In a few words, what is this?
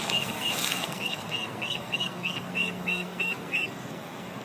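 duckling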